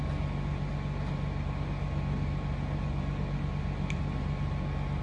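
Steady low hum and hiss of background room noise, with one faint tick about four seconds in.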